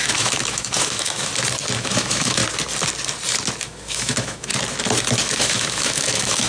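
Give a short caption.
Hands rummaging among Mildliner highlighter pens: repeated light clicks of plastic pens knocking together, with rustling and crinkling of a fabric case.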